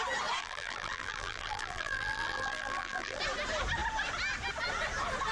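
Crowd of many voices chattering and laughing together. About one and a half seconds in, a brief steady tone sounds over the voices for less than a second.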